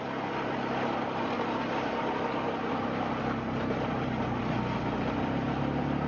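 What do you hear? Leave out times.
Four-wheeler (ATV) engine running as it drives along, its note holding steady most of the time.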